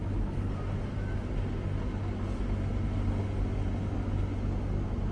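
Steady low mechanical hum over a constant background din, with no distinct knocks or voices.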